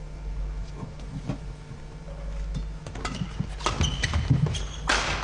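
Badminton doubles rally starting about two and a half seconds in: rackets striking the shuttlecock in quick succession, with short high shoe squeaks on the court. A low steady hall hum runs underneath.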